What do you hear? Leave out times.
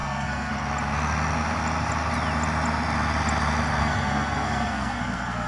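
Kubota M6040 SU tractor's diesel engine running steadily as the tractor works a dry field.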